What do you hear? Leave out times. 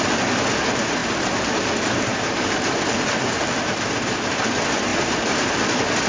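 Steady rain falling in a thunderstorm, heard from behind a rain-streaked window: an even, unbroken hiss.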